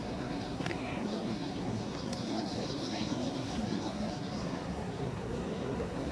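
Small birds chirping and twittering in short high calls, over a steady low background hum.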